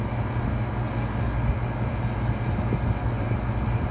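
Steady low hum of a walk-in cooler's drop-top refrigeration unit running, with a few light clicks as the mechanical defrost time clock's dial is set.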